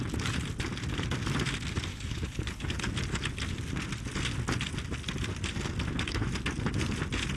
Berlin-Tempelhof, Deutschland - barrier tape fluttering in wind
barrier tape marks a sanctuary for birds and other animals living on the ground. tape fluttering in cold north wind.
(SD702, Audio Technica BP4025)
1 April 2013, 15:20